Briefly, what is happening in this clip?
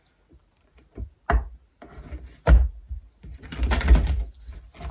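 A deck of oracle cards shuffled by hand.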